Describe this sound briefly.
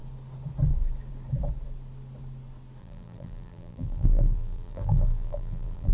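Small waves slapping and knocking against a kayak's plastic hull in uneven low bumps, over a steady low hum.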